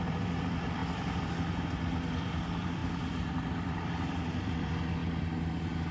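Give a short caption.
Yanmar rice combine harvester running steadily while harvesting, a constant engine hum that grows gradually fainter as the machine moves away.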